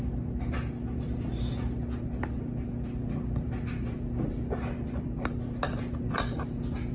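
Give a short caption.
Wrench clicking and clinking on a metal fitting as it is tightened into the top of an air suspension bag: scattered sharp taps.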